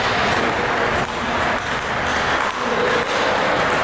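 Table tennis balls clicking sharply off a table and paddles, a tick about every half second, over the steady background noise of a large gym hall.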